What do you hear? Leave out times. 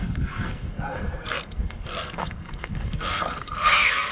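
Spinning reel being worked against a hooked snook.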